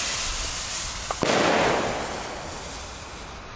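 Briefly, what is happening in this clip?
Nico Supreme Double Shots, double-shot firework tubes, going off in a string of sudden loud shots.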